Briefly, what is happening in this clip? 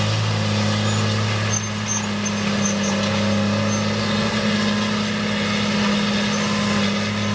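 Tracked forestry mulcher running steadily at high revs.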